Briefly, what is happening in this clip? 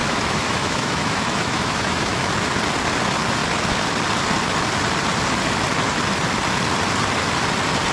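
Steady heavy rain and wind on a tent.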